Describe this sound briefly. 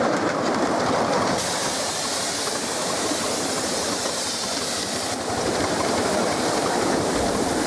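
Miniature steam locomotive hauling a riding car along a raised track, its wheels running over the rails.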